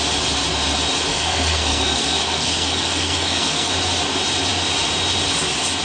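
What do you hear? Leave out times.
Steady roar and hiss of steam inside the cab of Pere Marquette 1225, a 1941 steam locomotive.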